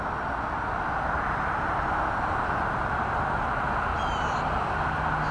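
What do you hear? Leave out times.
Jet airliner engines running steadily on the runway.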